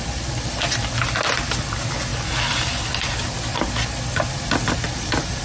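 Paper packet of brown gravy mix being handled and opened: crinkling and rustling with scattered small clicks and taps, and a short burst of rustling about two and a half seconds in.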